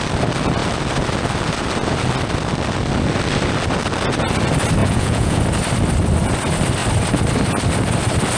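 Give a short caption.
A Thai longtail boat's turbocharged Isuzu 4JJ four-cylinder diesel, bored out to 3.4 litres, running hard at full speed, loud and steady, with wind on the microphone and the rush of spray.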